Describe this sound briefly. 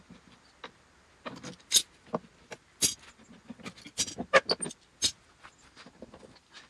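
Steel F-style bar clamps being unscrewed and pulled off a glued board panel and set down.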